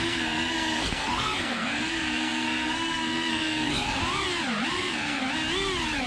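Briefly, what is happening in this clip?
FPV drone's electric motors whining, the pitch swooping up and down quickly as the throttle changes.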